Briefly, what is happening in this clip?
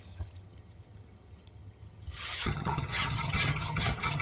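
A bladed hand tool shaving a hardwood stick clamped in a vise, in fast repeated scraping strokes.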